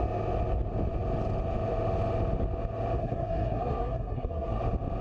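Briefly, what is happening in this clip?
Motorcycle engine running at a steady cruise with a steady whine, over rushing wind noise.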